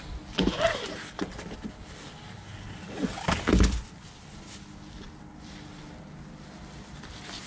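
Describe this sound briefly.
Close handling noise as hands work fishing line and a Sabiki rig: rustling of jacket sleeves and line, with several sudden knocks and bumps.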